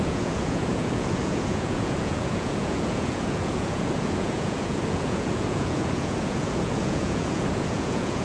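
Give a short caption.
Whitewater river rapids rushing, a steady even noise of water with no breaks.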